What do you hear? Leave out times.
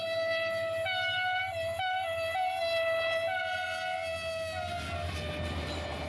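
Air horn of CFR diesel locomotive 64-0989-5 sounding a long run of short toots in quick rhythmic patterns, a horn show by the driver.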